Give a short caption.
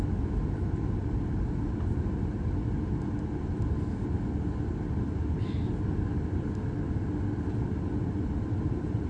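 Steady low rumble of a Boeing 737 MAX 8's CFM LEAP-1B engines and airframe, heard inside the cabin at a window seat over the wing while the airliner moves slowly on the ground.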